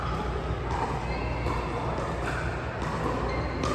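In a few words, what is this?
room ambience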